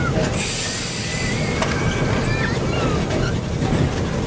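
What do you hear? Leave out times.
GE U15C diesel-electric locomotive running under power, its engine and the wheels on the jointed rails making a steady din.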